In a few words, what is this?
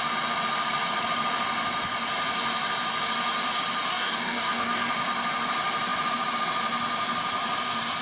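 jet engine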